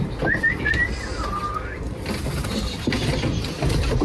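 Pigeons stirring: a few short, high rising chirps about half a second in, followed by soft scattered pattering and scuffling.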